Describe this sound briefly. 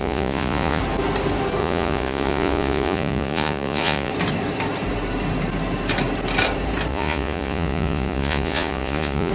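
Ice lolly moulding machine running.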